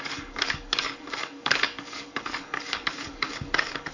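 Loose muzzle brake being twisted off the muzzle of an Umarex HDX 68 by hand: a run of irregular light clicks and rubbing from the threads and hand-held parts.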